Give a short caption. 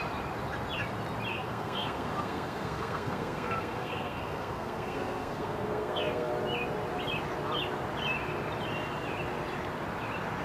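Outdoor ambience by a city park pond: birds chirping and calling again and again over a steady wash of background noise.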